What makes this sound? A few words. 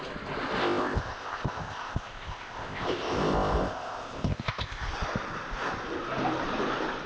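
waves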